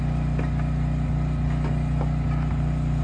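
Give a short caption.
An engine running steadily.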